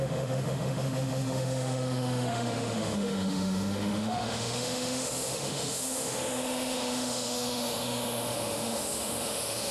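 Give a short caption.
Ford 9000 pulling tractor's diesel engine at full throttle, hauling a weight sled in a tractor pull.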